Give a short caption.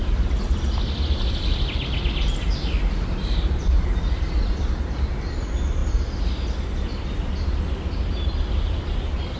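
Small birds singing.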